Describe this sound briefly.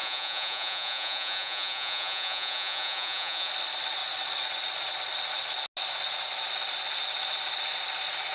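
Sawmill band saw running steadily and cutting lengthwise through timber planks fed past its blade: a continuous, loud, high-pitched saw noise.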